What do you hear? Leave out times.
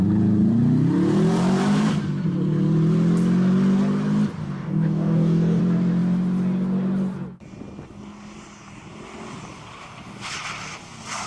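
A Subaru Impreza rally car's flat-four engine revving hard, its pitch climbing and falling again and again as the driver accelerates, shifts and lifts off through a loose-surface section.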